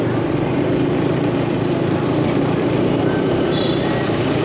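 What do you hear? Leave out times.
Motorbike engine running steadily while riding down a city street, with road and wind noise at an even level.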